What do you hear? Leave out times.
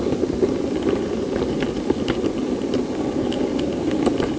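Model 08 diesel shunter running along the track, heard from a camera riding on it: a steady motor and wheel rumble, with irregular sharp clicks as the wheels cross rail joints and points.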